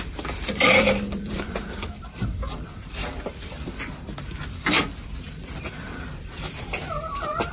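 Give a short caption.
Metal fire tongs clicking and knocking against a brick oven as burning wood is carried over and pushed into the firebox.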